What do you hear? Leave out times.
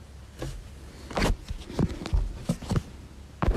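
Handling noise from a phone close to its microphone.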